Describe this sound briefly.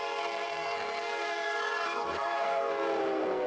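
Nathan AirChime K5LA five-chime locomotive horn sounding four blasts, the last one long and held.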